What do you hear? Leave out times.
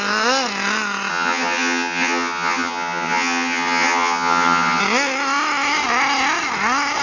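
Hobao Hyper 8.5 nitro RC buggy's two-stroke glow engine revving hard.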